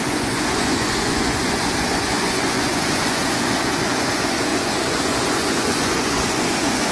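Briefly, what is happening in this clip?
Small waterfall falling into a rock pool: a steady, unbroken rush of water.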